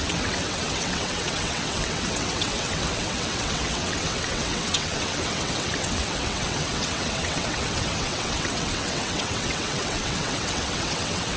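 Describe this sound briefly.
Steady rain falling on a pond and leafy trees, with occasional sharper drips standing out.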